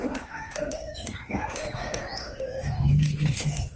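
Scissors snipping through a plastic mailer bag in short, quiet clicks and crinkles, with small birds chirping. A pigeon coos low from about three seconds in, the loudest sound here.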